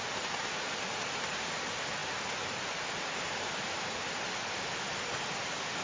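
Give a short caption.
Waterfall plunging over a rock face into a pool.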